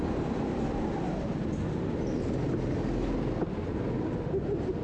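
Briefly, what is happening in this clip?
Go-kart engine running hard, heard from the driver's seat. Its pitch rises and falls again and again as the kart accelerates and slows.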